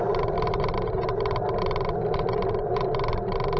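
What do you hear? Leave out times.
Steady, muffled rumble of a bicycle ride picked up through an action camera's sealed waterproof housing, with frequent small knocks and rattles as the bike rolls over the paving.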